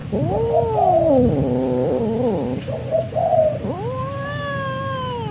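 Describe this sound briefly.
Orange-and-white domestic cat yowling: a run of about four long, drawn-out, wavering calls with short breaks between them, the last one the longest.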